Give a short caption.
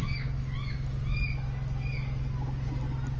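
A steady low mechanical hum, like an idling engine, runs throughout.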